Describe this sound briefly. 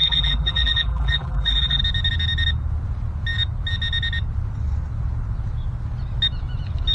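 Garrett pinpointer buzzing in on-and-off bursts of one steady high tone as it is probed at the dig hole, signalling metal near its tip.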